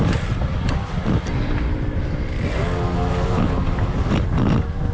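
Mountain bike rattling and clattering over a rough trail, with heavy wind rumble on the microphone; a short steady tone sounds about three seconds in.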